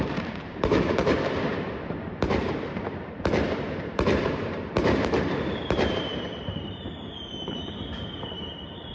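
Fireworks bursting: a run of sharp bangs, about eight in the first six seconds, each trailing off in a rumbling echo. After that the bangs thin out and a high, wavering whistle rises and falls over and over.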